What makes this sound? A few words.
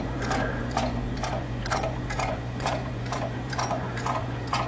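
magnet motor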